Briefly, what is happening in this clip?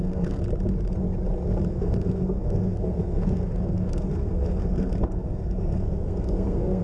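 Steady, loud rumble of a cyclocross bike being ridden over rough ground, mixed with wind on the microphone.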